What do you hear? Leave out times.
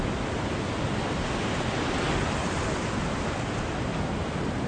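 Ocean surf washing around the legs of people standing in the shallows, with wind buffeting the microphone.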